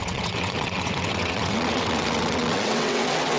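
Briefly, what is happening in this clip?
Race car engine revving.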